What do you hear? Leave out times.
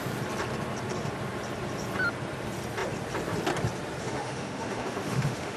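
Open safari vehicle driving along a rough dirt track: a steady low engine hum with scattered knocks and rattles.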